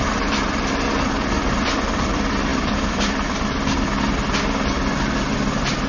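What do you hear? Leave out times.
Helicopter hovering low overhead: a steady, loud rotor beat and engine rumble with a thin high turbine whine over it.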